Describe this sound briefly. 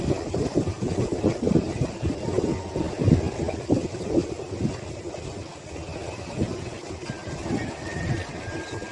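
Wind buffeting the microphone of a handheld phone camera: an uneven, gusting low rumble that swells and fades throughout.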